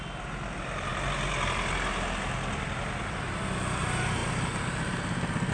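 A motor vehicle engine running steadily and growing gradually louder, with a rapid, even pulsing near the end.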